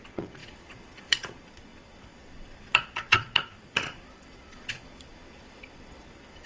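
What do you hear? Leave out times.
Mussel shells clicking and clinking against each other and the dishes as they are picked up and laid one by one over the potatoes.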